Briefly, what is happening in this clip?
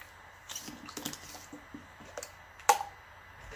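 Plastic water bottle being opened and drunk from.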